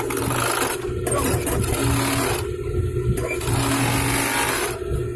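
Overlock sewing machine stitching and trimming the edge of sweatshirt fabric in three short runs, with brief stops between them, the last run the longest.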